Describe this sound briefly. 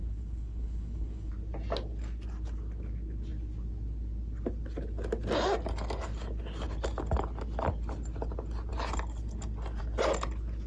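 Hands handling plastic toy cases and slime.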